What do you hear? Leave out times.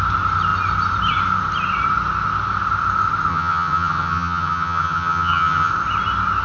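Chorus of Brood X periodical cicadas: a steady, unbroken high drone, with birds chirping briefly over it here and there.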